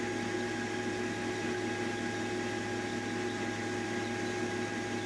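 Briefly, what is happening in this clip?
Metal lathe running steadily, its motor and drive giving a constant whine over a low hum, while a boring bit fed from the tailstock cuts the bore of a model steam engine cylinder.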